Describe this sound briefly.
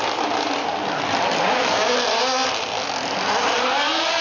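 Ford Escort Mk2 rally car's engine running hard under load on a stage.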